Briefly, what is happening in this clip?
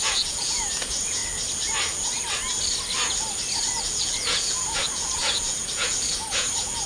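Outdoor nature ambience: insects trilling steadily with birds calling and chirping.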